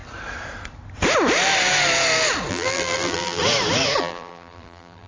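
Air-powered right-angle die grinder with a Roloc abrasive disc running against a flywheel's friction face, scuffing it to a fresh surface for a new clutch. A faint air hiss comes first, then the whine starts sharply about a second in, dipping in pitch as the disc is pressed on. It spins down and stops near the end.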